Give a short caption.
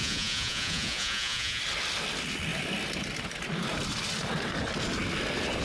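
Mountain bike rolling down a dirt singletrack: tyre noise on the trail and wind on the microphone.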